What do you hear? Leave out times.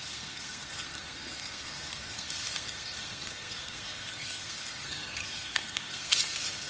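Small birds chirping.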